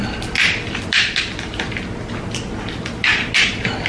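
King crab leg shell being cracked and snapped apart by hand, giving sharp, loud cracks: two or three within the first second and a half, then two more a little after three seconds in.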